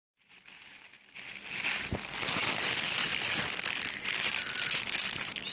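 Thin plastic takeaway bags being handled and pulled open, crinkling and rustling, starting about half a second in and loudest around the middle.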